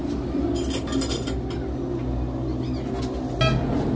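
A few light metal clinks from tools and the steel screw clamp, with faint bird chirps in the background.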